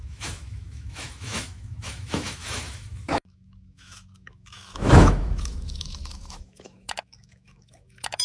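A dog biting into a slice of watermelon with one loud crunch about five seconds in, then chewing. Before it, a regular rhythmic noise of about two to three strokes a second stops suddenly; near the end comes a short chime.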